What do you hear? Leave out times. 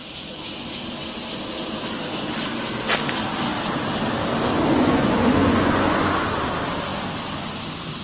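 Outdoor background: a steady high hiss with rapid fine ticking.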